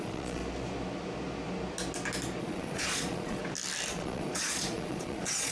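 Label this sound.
ratchet wrench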